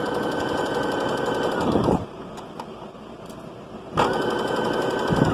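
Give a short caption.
Electric sewing machine top-stitching a fabric edge.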